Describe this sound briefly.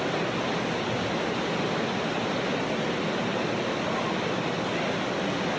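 Steady rushing travel noise of a moving vehicle heard from inside its cabin, even and unchanging with no distinct knocks or tones.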